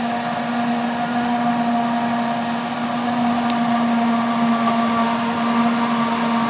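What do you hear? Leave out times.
Claas Jaguar 970 forage harvester chopping maize: a steady, even-pitched whine from its spinning cutterhead and blower, running at full work, over the hiss of chopped crop blowing through the spout.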